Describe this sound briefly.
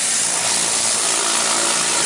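Tornador compressed-air cleaning gun blowing air and cleaning solution over an engine bay: a loud, steady hiss with a steady mechanical hum underneath.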